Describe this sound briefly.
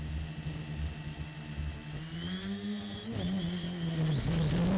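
A model airplane's motor runs at a steady pitch.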